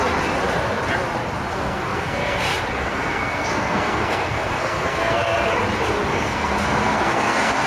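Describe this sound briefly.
Steady, even background noise with no clear rhythm.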